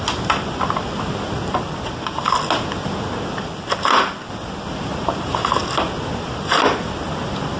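Plastic LEGO bricks of a brick-built rifle model clicking and knocking as it is handled, a run of scattered light clicks with a louder clack about halfway through and another a little later.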